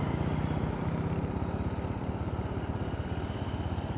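Small motorcycle engine running with a rapid, even beat as the bike rides away, growing slowly fainter.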